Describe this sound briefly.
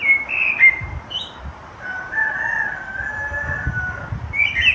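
A Eurasian blackbird singing.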